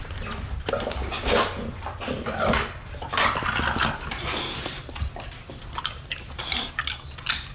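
A bulldog and a small dog sniffing and snuffling at close range in short breathy bursts, with light clicks of claws on a tile floor near the end.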